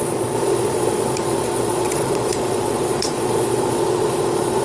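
A few small clicks of a USB-C plug and inline power meter being handled and pushed into a laptop logic board's USB-C port, the sharpest about three seconds in, over a faint steady hum.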